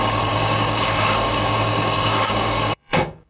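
A steady hum with a few faint ticks, then near the end two sharp hammer blows on a hand-held steel letter punch, stamping a mark into a steel plate.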